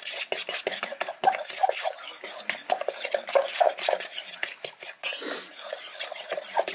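A hand stirring a dry breading mix of flour and bread crumbs in a metal pot: a quick, irregular scratchy rustle of crumbs against the metal, with light clinks and knocks on the pot.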